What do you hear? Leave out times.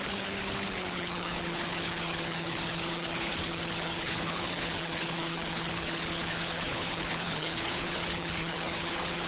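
Electric motor and propeller of an RC Edge 540 aerobatic plane heard from an onboard camera.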